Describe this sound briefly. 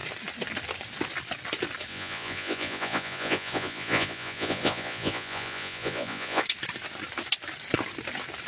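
Light drizzle falling on a nylon tent, heard from inside: a dense, irregular patter of sharp drop ticks over a steady hiss.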